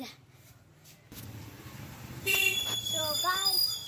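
A vehicle horn sounds steadily for about a second and a half, over the low rumble of passing traffic.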